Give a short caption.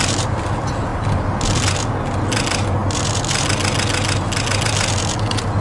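Steady jet rumble from a Boeing 747-8's four turbofan engines on low final approach to land, with a rushing hiss that comes and goes in the upper range.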